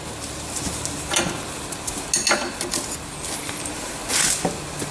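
Ring spanner on a castellated nut giving a few sharp metal clicks as the nut's tightness is checked. There is one click about one and a half seconds in, a quick cluster a second later, and a short scrape near the end.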